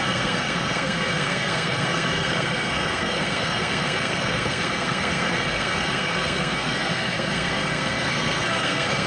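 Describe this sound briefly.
MAPP gas hand torch burning with a steady, unbroken hiss of flame, heating a seized brake-line fitting on a master cylinder to free it.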